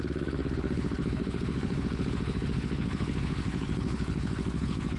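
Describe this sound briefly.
Motorcycle engine running steadily at low speed while riding.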